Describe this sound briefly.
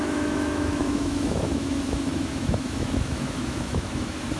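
Motorboat engine running at speed over rushing water and wind.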